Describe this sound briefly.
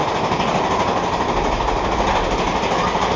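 Mine-train roller coaster running along its track, the cars giving a loud, steady rattle and rumble.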